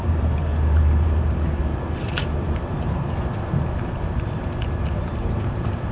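Black-capped capuchin monkey biting and chewing an apple, with small clicks and one sharper click about two and a half seconds in. A low hum runs under the first half and stops.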